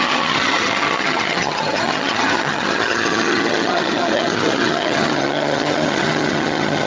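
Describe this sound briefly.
Small outboard motors running on the river with a steady drone.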